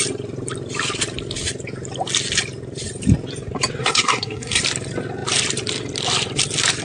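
Sea water splashing and trickling against a small wooden outrigger boat, with scattered scrapes from the fishing line being handled at the gunwale, over a steady low hum.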